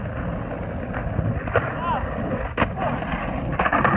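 Skateboard wheels rolling on concrete with a steady rumble, broken by two sharp clacks of the board.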